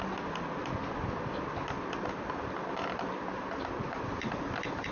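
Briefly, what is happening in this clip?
Quick, irregular light clicks of keyboard typing.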